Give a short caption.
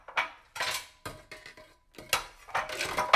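Dishes and cutlery being handled while washing up: irregular clinks and clatters of crockery and silverware knocking together, in bunches with short pauses between.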